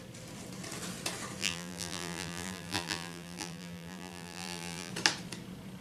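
A pen point scraping and jabbing at packing tape on a cardboard box: a run of scratchy rasps and clicks, with a sharper snap about four and a half seconds in.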